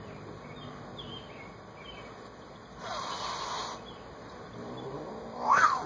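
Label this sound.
cat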